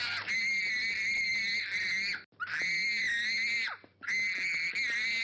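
Young child screaming in a tantrum: repeated long, high-pitched screams with short breaks for breath between them.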